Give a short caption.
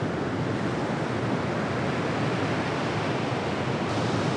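Ocean surf breaking on a beach.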